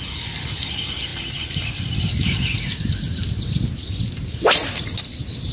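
Handling noise from a spinning rod and reel: a steady low rumble, a quick run of high ticks lasting about a second and a half, then two sharp clicks about four and a half seconds in and a low thump near the end.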